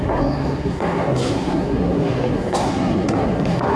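Reverberant indoor hall ambience: a low steady hum and faint murmur of voices, with scattered sharp clicks and knocks and a brief high beep about half a second in.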